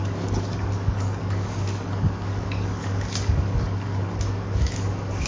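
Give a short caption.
Young macaques biting and chewing crisp apple slices: irregular short crunches and clicks over a steady low hum.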